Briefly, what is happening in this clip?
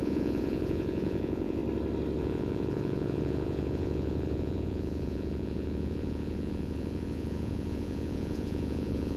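2011 Peterbilt semi truck's diesel engine pulling along the road, heard inside the cab.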